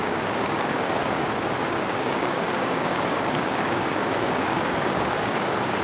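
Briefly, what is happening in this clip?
Heavy rain pouring steadily onto trees and grass, a dense, even hiss.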